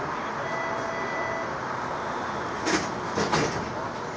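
Steady noise inside a stopped streetcar's cabin, with a faint brief whine early on. A few sharp knocks come about three seconds in.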